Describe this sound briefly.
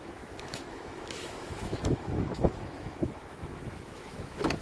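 Wind buffeting the microphone outdoors, a steady low rumble, with a few faint knocks from handling and footsteps scattered through it.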